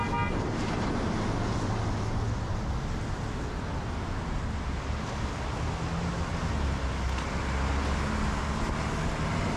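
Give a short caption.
Steady traffic and road noise from a vehicle driving on wet city streets, its tyres hissing on the wet asphalt.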